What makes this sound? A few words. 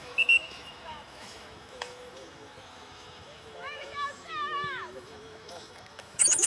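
whistle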